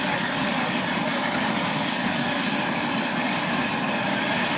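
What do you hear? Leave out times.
Eurocopter EC130 helicopter running on the ground with its main rotor turning: a steady turbine whine with several high tones over the rotor's rumble, holding a constant level throughout.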